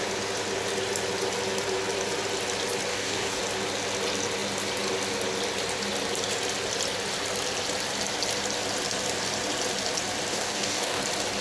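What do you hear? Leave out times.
Water trickling and pouring steadily through a saltwater aquarium and pond system, with a fine fizzing crackle, over a steady low hum.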